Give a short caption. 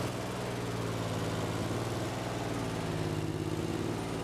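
Freshly reassembled Chevrolet Corvair air-cooled flat-six running on an engine stand, just after starting.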